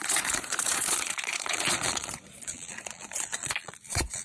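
Clear plastic bags crinkling and rustling as bagged beads are handled, dense for the first couple of seconds, then a few light clicks and a soft thump about four seconds in.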